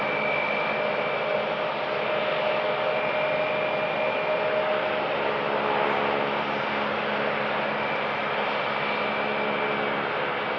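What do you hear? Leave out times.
Airbus A320neo's Pratt & Whitney PW1100G geared turbofans at taxi power.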